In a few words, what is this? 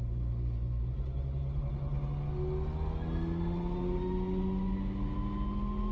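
helicopter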